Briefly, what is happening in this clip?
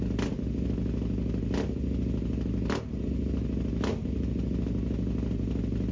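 Husqvarna Nuda 900 R's parallel-twin engine running at a steady idle through an aftermarket MOA exhaust silencer.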